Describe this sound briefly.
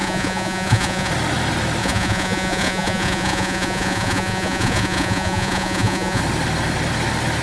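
Rice combine harvester's engine running steadily, an even low drone that holds the same speed throughout.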